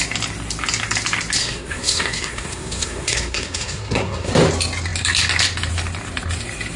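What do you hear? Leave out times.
Aerosol spray-paint cans hissing in repeated bursts as paint is sprayed onto the board, with many sharp metallic clinks and knocks from the cans being handled.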